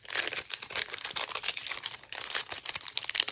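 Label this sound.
foil wrapper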